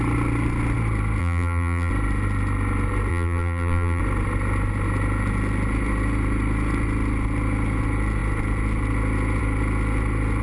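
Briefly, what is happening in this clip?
Suzuki DR650's single-cylinder four-stroke engine running steadily under way on a gravel road.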